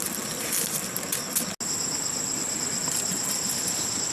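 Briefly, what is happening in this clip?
Sharp crackling clicks of a boiled egg's shell being cracked and peeled by hand.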